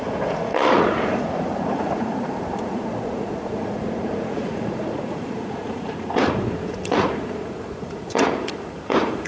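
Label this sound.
revolver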